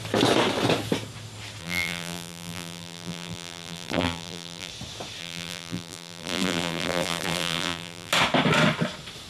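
Clutter being handled and moved: irregular rustling and clattering with a single sharp knock about halfway through, and longer stretches of rustling near the end.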